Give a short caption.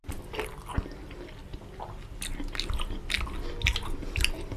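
Close-miked eating by hand: fingers mixing rice and mutton curry on a steel plate, and chewing with many small wet clicks and smacks.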